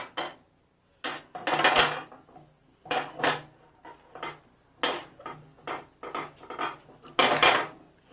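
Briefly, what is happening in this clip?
Metal clinking and scraping of two pairs of pliers gripping a frost-free hydrant's steel operating rod and brass plunger head as the joint is tightened.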